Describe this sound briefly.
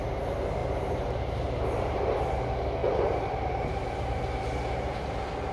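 SMRT C751B metro train running through a tunnel, heard from inside the car: a steady rumble of wheels on rail with a whine from its permanent-magnet synchronous traction motors.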